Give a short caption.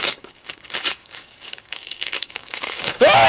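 Plastic packaging and cardboard crinkling and tearing in irregular rustles as a mail package is opened by hand.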